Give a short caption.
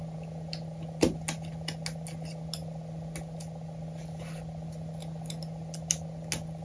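Scattered faint clicks and ticks of small tools handling an iPhone 11's internal parts during reassembly, with a few sharper clicks among them, over a steady low hum.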